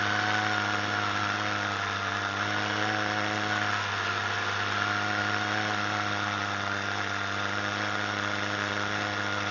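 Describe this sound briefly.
Motor and propeller of a radio-controlled Carl Goldberg glider running steadily, picked up by the camera on board.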